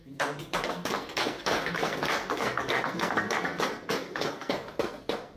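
A few people applauding with hand claps. The clapping starts about half a second in and stops just before the end.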